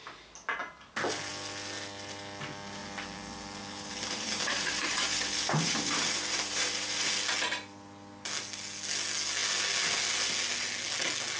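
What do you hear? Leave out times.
High-voltage electric arc at a 2 kV Jacob's ladder, buzzing with a steady mains hum and a sizzling hiss.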